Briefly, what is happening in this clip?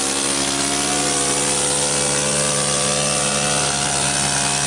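Gas string trimmer engine running at working speed.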